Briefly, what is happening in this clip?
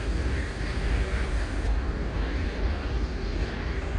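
Steady low rumble of wind buffeting the microphone, with crows cawing now and then.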